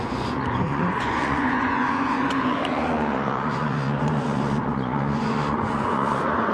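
Road traffic going by: steady tyre noise with the hum of a vehicle engine that slowly drops in pitch as it passes.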